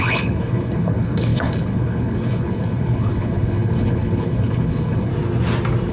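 A kitchen knife set down on a plastic cutting board with a sharp clack, then a lighter knock over a second later, over a steady low hum.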